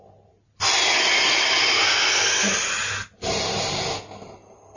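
A person breathing hard through the mouth while holding a deep hip stretch: one long, loud breath of about two and a half seconds, then a shorter second breath.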